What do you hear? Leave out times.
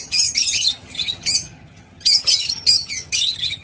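Peach-faced lovebirds chattering: rapid runs of short, shrill chirps and squawks, broken by a few brief pauses, over a faint low hum.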